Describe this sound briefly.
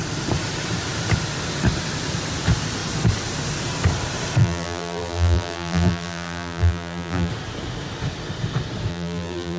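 Automatic car wash heard from inside the car.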